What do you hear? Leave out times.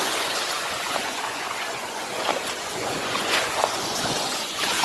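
Small Black Sea waves breaking gently and washing up a sandy beach.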